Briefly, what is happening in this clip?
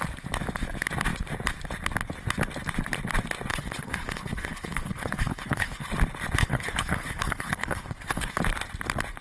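GoPro camera strapped to a running dog's back, jostled with every stride: a dense, uneven clatter of knocks and rubbing as the dog runs over path and grass.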